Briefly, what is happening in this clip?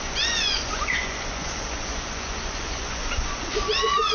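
Birds calling over a steady faint hiss.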